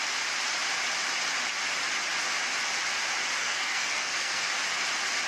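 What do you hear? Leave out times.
Heavy rainstorm pouring down on trees and roofs: a steady, dense hiss that does not let up.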